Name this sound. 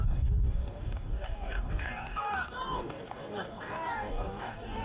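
shouting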